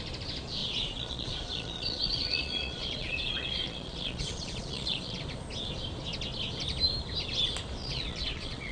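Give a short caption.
A chorus of many small songbirds chirping and singing continuously, with overlapping short trills and calls, over a steady low background noise.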